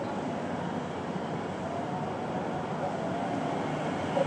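A passenger van driving slowly past on a city street, its engine and tyres making a steady vehicle noise over general traffic sound.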